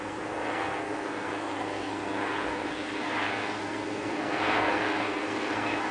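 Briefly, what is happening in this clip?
Small helicopter flying overhead, a steady engine-and-rotor drone that grows gradually louder as the helicopter approaches.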